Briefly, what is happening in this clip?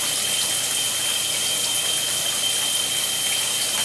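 Shower running.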